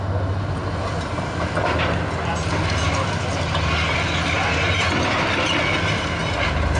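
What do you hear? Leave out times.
Hydraulic excavator's diesel engine running steadily while its demolition crusher jaw bites into a concrete floor slab, breaking concrete with crunching and cracking.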